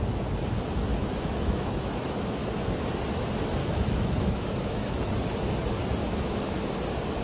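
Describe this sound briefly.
Steady rushing noise of a shallow river flowing over stones, with a low rumble underneath.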